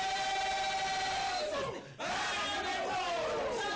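Several voices crying out loudly together in fervent worship: one long held cry, a short break about two seconds in, then more overlapping cries rising and falling in pitch.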